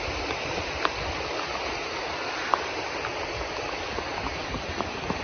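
Rocky mountain creek rushing steadily over stones, with a few sharp clicks scattered through it.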